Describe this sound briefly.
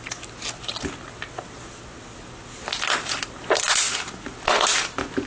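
Thick pink glue-all slime being stretched, folded and pressed by hands, giving sticky pops and crackling clicks.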